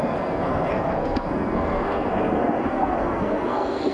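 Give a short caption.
Hot spring waterfall pouring and splashing close to the microphone, a steady, loud rushing of falling water with spray striking the camera.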